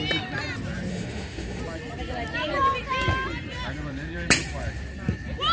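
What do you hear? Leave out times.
Distant, unintelligible shouting and calling of women's voices across an open rugby pitch during play.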